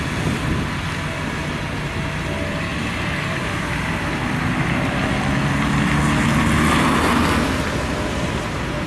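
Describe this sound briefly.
Volgabus city bus driving past and pulling away.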